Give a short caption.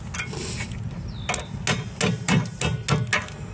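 Metal-on-metal tapping on worn rear disc brake pads to free them from the caliper bracket: a few knocks.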